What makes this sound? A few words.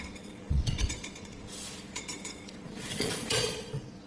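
cutlery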